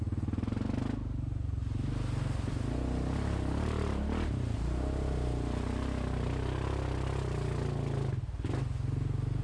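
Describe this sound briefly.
Honda ATV engine running under way.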